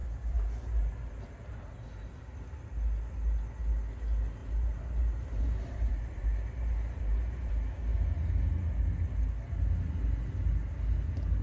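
Low mechanical rumble pulsing about three times a second. It eases briefly about a second in, then returns and grows a little louder.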